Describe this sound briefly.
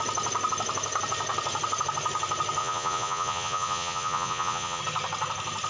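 A motor-driven machine running steadily: a continuous drone with a fixed high whine.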